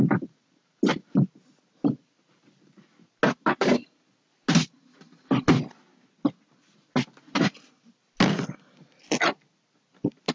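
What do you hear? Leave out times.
Irregular knocks, thumps and scrapes of household things being picked up, moved and set down while a floor is cleared for cleaning.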